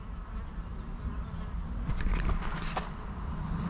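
Bees buzzing, louder for about a second a couple of seconds in, with a few faint rustles.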